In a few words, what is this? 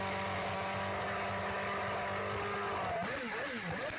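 race car engine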